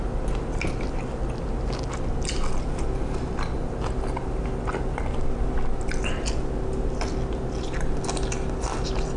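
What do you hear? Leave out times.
Close-miked chewing and biting of steak and asparagus: irregular wet mouth clicks and soft crunches.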